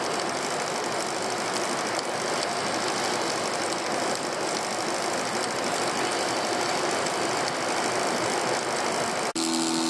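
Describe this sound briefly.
Boat engine running steadily under a wash of wind and water noise.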